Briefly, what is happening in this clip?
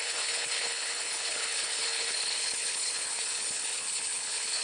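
Evolution R210SMS sliding mitre saw's 1500-watt motor driving its multi-purpose blade through 50 mm mild steel box section: a steady motor whine under a shrill metal-cutting screech.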